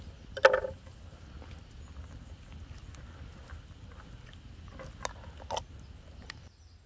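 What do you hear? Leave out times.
A knife scraping and cutting along the bony back of a raw Caspian sturgeon on a wooden board, in runs of quick clicks and scrapes.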